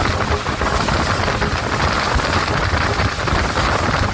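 Steady rushing noise of a speedboat running at speed over open sea: wind buffeting the microphone over the hiss and spray of the boat's wake, with a heavy low rumble.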